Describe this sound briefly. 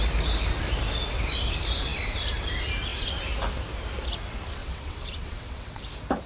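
Outdoor ambience of small birds chirping over a steady low hum, fading out steadily.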